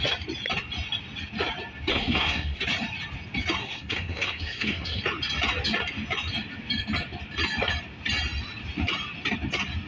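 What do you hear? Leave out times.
Passenger train coaches rolling past, their steel wheels making a steady run of irregular metallic clicks and clinks over the rail joints and points.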